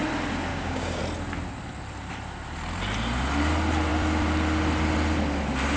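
Diesel engine of a tracked auger drilling rig running. It eases off and quietens about one and a half seconds in, then revs back up to a steady higher pitch around three and a half seconds in.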